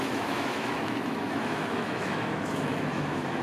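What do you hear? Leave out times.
A pack of Sportsman stock cars racing on a short oval: many engines running together in a continuous drone that wavers as the cars pass.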